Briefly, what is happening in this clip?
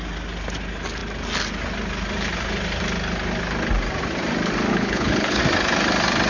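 Mercedes OM651 2.2-litre four-cylinder common-rail diesel idling steadily.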